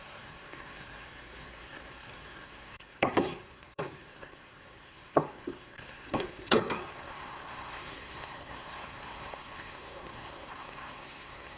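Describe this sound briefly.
Sugar syrup boiling in an enamel saucepan, a soft steady bubbling hiss with a few sharp clicks scattered through. It is being cooked unstirred into caramel and is just starting to turn golden.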